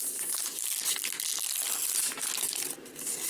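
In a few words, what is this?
card pack wrapper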